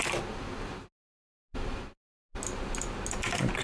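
Typing on a computer keyboard in short bursts of keystrokes, cutting off suddenly to dead silence between bursts.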